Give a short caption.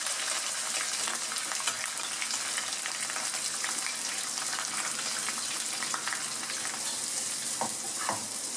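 Chopped onions sizzling in hot oil in a nonstick wok.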